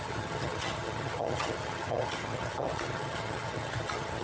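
A flat blade chopping down through ropes of gnocchi dough onto a wooden pastry board, cutting the gnocchi. It makes a series of light, irregular taps, about one or two a second.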